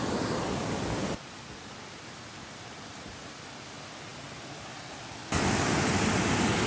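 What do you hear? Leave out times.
Rushing water of a small rocky mountain stream and waterfall, a steady loud hiss.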